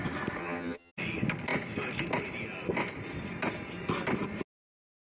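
Bricklaying tools knocking on brick: five sharp, evenly spaced knocks about two-thirds of a second apart, over a steady background hiss. The sound cuts off abruptly near the end.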